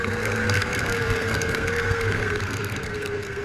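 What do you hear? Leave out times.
Snowmobile engine running under way, its pitch rising and falling with the throttle over a steady higher whine.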